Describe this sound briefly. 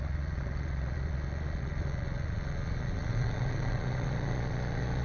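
Triumph Bonneville T120's parallel-twin engine running steadily under way.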